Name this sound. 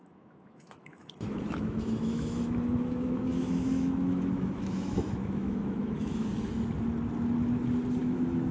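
river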